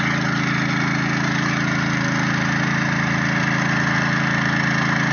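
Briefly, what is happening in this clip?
Engine of a 7 HP petrol power weeder running steadily under load as its rotor blades churn the soil.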